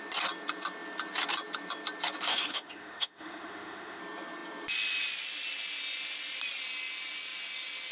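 Angle grinder with a thin cut-off disc slicing through a steel plate clamped in a vise: it starts suddenly, runs steadily with a high hiss for about three seconds and stops abruptly. Before it, a quick irregular run of sharp clicks.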